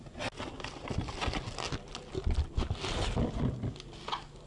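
Cardboard shipping box being opened by hand and bubble-wrap packaging pulled out: irregular crinkling and rustling with a few light knocks against the box.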